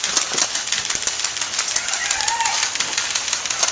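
Airsoft guns firing: a scattered series of sharp clicking pops, irregularly spaced, a few each second.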